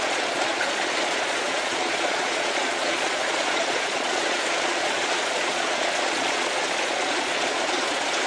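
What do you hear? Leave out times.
A brook running: a steady, unbroken rush of flowing water.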